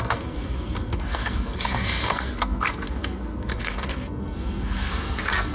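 Irregular light clicks and taps over a faint steady low hum.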